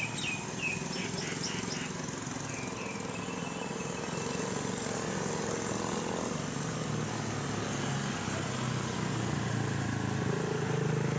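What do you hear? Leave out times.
Road traffic: the diesel engine and crawler tracks of a Kubota DC93 combine harvester running as it drives off down the road, mixed with motorbike engines.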